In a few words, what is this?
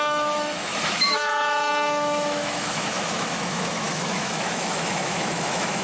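train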